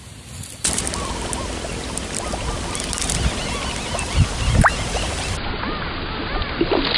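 A soft frog lure gurgling and plopping as it is retrieved across the water surface. Near the end there is a loud splash as a snakehead strikes the lure.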